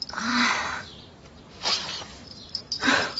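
A young woman sneezing a few times into a handkerchief, short breathy bursts each opening with a little voiced catch; she takes herself to have caught a chill.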